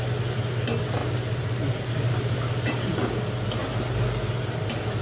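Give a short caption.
Sliced okra frying in oil in an aluminium kadhai, sizzling steadily while a metal spatula stirs it, with a few sharp clicks of the spatula against the pan. A steady low hum runs underneath.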